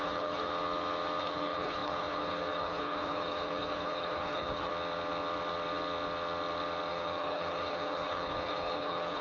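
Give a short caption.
Small two-stroke moped engine running steadily at cruising speed.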